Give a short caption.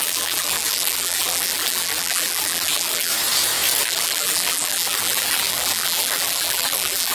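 Steady rain falling on a concrete slab and into standing puddles.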